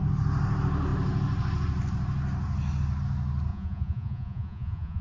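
Steady low engine rumble, easing off a little near the end.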